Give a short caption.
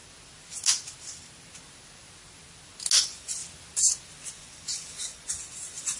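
Small orange-handled scissors trimming thin grey cardboard.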